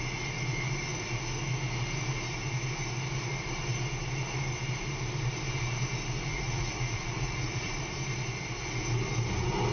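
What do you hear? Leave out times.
Carrier jet aircraft engines running on the flight deck, a steady rumble with a high whine.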